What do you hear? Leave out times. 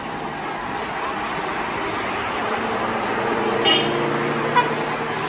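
Vehicle horns giving short toots.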